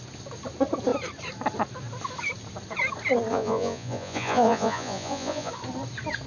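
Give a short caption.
A flock of chickens, hens and roosters, clucking in short repeated calls as they forage.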